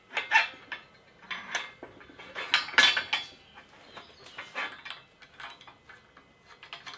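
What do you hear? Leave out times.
Steel parts of a bead roller being handled and fitted together: a string of sharp metallic clinks and clicks.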